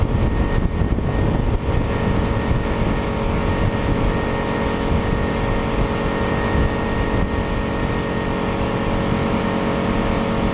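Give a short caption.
Motorboat engine running steadily at cruising speed, with a steady drone and whine, mixed with wind and water rushing past the hull.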